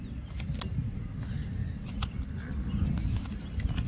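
Baseball cards handled in a stack, a card slid off the front and tucked to the back, giving a few short sharp clicks and slides over a steady low background rumble.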